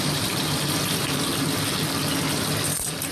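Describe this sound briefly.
Pieces of hairtail fish frying in a pan of hot oil: a steady sizzle with a few sharp clicks along the way.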